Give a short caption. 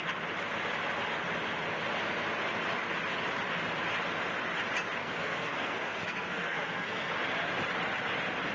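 Bandit Beast 3680 horizontal grinder running under load as it grinds brush: a steady, dense mechanical noise without let-up.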